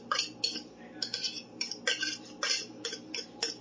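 Metal fork scraping and clinking inside an open tuna can, knocking the tuna out: an irregular run of sharp clinks and short scrapes, a few a second.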